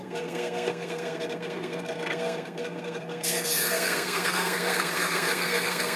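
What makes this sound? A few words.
sharpening hone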